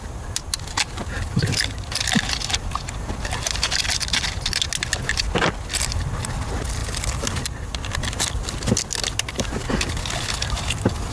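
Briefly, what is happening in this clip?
Sped-up sounds of work on ignition coil bolts and spark plugs.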